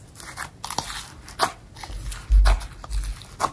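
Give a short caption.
Hands pressing, squeezing and mixing homemade slime: irregular sticky crackling clicks.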